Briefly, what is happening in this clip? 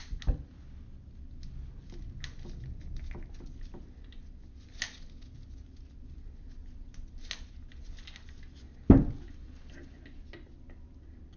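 Aluminium vacuum pump and a metal pick being handled on a workbench during reassembly: scattered light clicks and small rubbing noises.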